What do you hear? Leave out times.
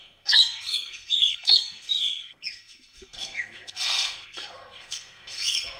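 Macaws calling.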